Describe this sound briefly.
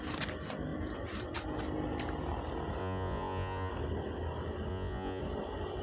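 Steady, high-pitched trilling chorus of night insects.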